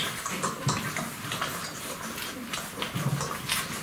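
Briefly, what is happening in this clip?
Golden retriever puppies suckling from their standing mother: a steady, irregular stream of wet smacking and slurping clicks.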